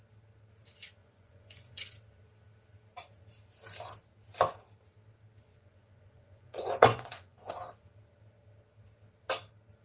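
A metal spoon scraping and knocking against a stainless steel pot while scooping out cookie dough: a few short scrapes and clinks, the loudest about six and a half seconds in, over a low steady hum.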